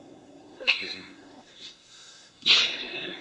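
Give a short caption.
A cat growling in one long, wavering low yowl, cut by two sharp, loud hisses.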